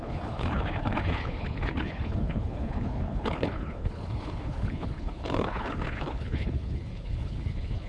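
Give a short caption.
Wind rushing over the microphone of a moving bicycle, with a constant low rumble of city traffic and riding.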